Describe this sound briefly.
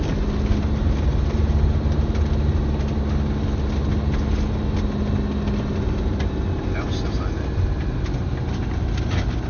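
Engine and road rumble heard from inside the cab of a van being driven along a narrow road.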